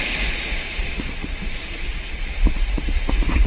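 Wind rumbling on the microphone, with a string of light knocks and scuffs from handling the landing net and gear that grow busier about halfway through.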